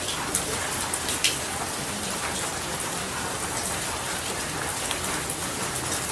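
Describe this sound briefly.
Steady rain falling on a surface, a constant hiss with many small drop ticks.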